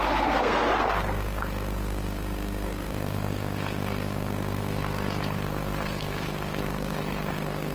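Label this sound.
water splash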